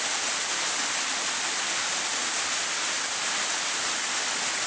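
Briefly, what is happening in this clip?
Waterfall pouring into a rocky gorge: a steady, even rush of falling water.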